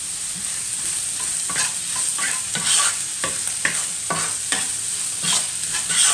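Sliced onions with green chillies and curry leaves sizzling in hot coconut oil in a kadai, being sautéed. From about one and a half seconds in they are stirred with a wooden spatula in quick, regular strokes, about two or three a second, each scraping across the pan.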